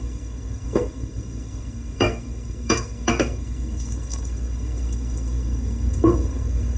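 A thick green smoothie being poured from a glass blender jar into a drinking glass, with about five light glass clinks and knocks, the loudest near the end, over a low steady hum.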